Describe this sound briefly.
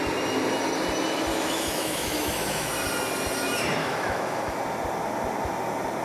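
Wet/dry shop vacuum running steadily together with an electric miter saw, the vacuum switched on automatically by the saw through the iVAC switch box.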